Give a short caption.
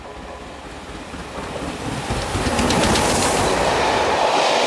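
An LMS Black Five steam locomotive and its train of coaches running through a station at speed.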